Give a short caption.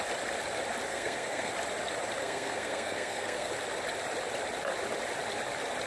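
Steady rush of flowing river water.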